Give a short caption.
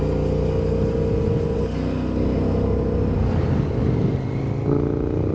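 KTM 1090 Adventure R's V-twin engine running under way on the open road.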